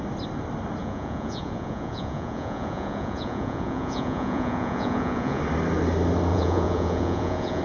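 Steady outdoor background noise, with a motor vehicle's engine growing louder through the second half. A bird's short, high, falling chirps recur about once a second.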